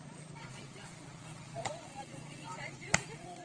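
A volleyball struck twice by players' hands, two sharp slaps a little over a second apart, the second louder, amid the chatter of players and onlookers.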